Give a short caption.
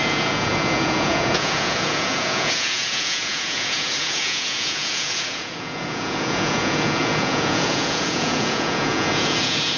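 DMU 70 eVolution five-axis machining centre running its swivelling rotary table through tilt and rotation moves: a steady machine hiss with faint drive tones.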